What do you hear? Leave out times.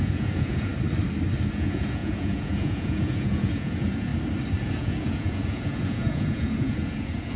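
Passenger train coaches running past close by at speed: a steady, low noise of steel wheels on the rails.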